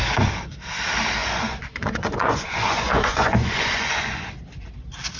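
Pages of a hardcover picture book being turned by hand: paper rustling and sliding, with a few soft taps and flaps as the pages and cover land.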